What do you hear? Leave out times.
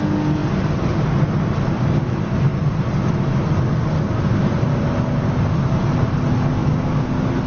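Porsche Boxster S race car's flat-six engine under hard acceleration, heard inside the cockpit. Its note climbs in several long pulls, each cut off at an upshift, over a heavy low rumble of road and wind noise.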